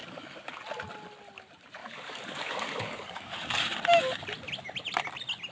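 Water birds (black swans and Eurasian coots) splashing in shallow lake water and calling. A short call falls in pitch about a second in, and a louder, clear falling call comes just after four seconds in. A quick run of short, high calls follows near the end.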